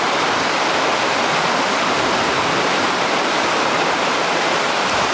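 Steady rush of churning water in an equine water-walker pool as horses wade through it, pushing against the water's resistance.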